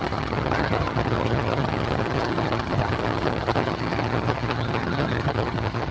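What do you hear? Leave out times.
Steady rain pattering on a surface close to the microphone, a dense run of small drop ticks over an even hiss.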